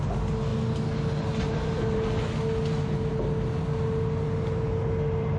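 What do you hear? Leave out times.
Diesel engine of a Hitachi ZX210F amphibious excavator running steadily, with a whine that comes and goes and a few sharp knocks.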